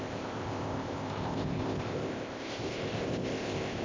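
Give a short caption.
Ocean surf.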